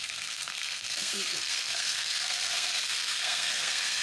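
Boneless chicken thigh and potato cubes sizzling steadily in oil on a double-sided grill pan as the chicken is turned over with tongs.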